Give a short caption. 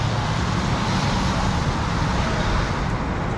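Steady city street traffic noise: passing and idling motor vehicles with a continuous low engine rumble.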